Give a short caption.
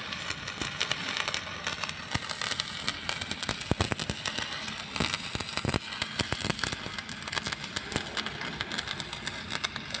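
Stick (shielded metal arc) welding on steel: the electrode's arc crackles and sizzles steadily, with many sharp pops, as a bead is run.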